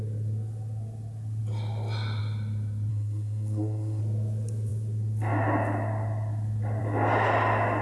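A steady low hum runs throughout. A rushing noise comes in faintly about two seconds in, then grows louder from about halfway and swells near the end.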